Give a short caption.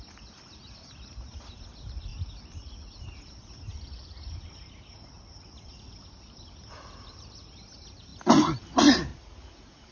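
Outdoor ambience of footsteps through grass and brush, under a faint steady high-pitched drone.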